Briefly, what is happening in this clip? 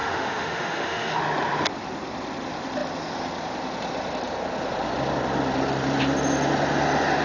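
Road traffic: cars passing on the road beside the path.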